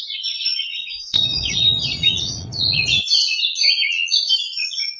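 Many small birds chirping and twittering at once, a dense run of short overlapping chirps and trills.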